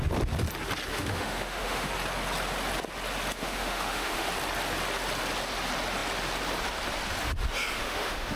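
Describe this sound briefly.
Loud, steady rush of falling water.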